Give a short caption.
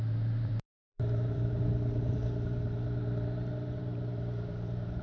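Large ship's diesel engines running with a steady low drone.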